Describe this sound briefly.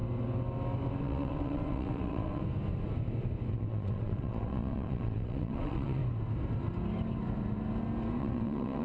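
Porsche Spec Boxster's flat-six race engine heard from inside the cabin at racing speed.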